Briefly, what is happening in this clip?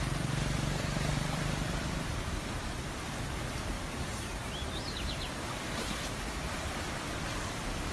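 Muddy floodwater rushing fast in a swollen river, a steady broad roar.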